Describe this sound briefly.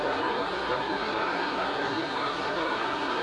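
Fishing boat's engine running steadily: an even mechanical drone with hiss, no breaks or changes.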